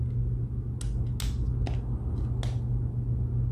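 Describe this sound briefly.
Hard 3D-printed plastic parts of a crossbow pistol clicking and knocking together as they are handled and fitted into each other: about a dozen sharp, irregular clicks, over a steady low hum.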